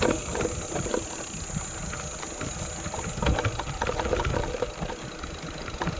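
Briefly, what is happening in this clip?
Mountain bike clattering and rattling continuously as it rolls over a rough, rocky trail, with many small knocks from the frame and parts.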